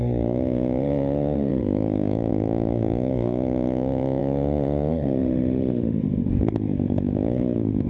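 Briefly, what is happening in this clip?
Pit bike's single-cylinder four-stroke engine being ridden hard, its pitch rising and falling again and again as the throttle is opened and closed and the gears change.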